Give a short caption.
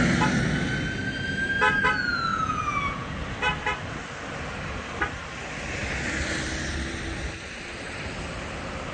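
Police car sirens: a steady held tone first.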